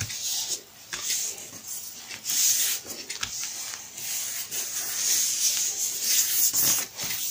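Paper being handled and rubbed against a work surface, a soft uneven rustling with a few light clicks and taps.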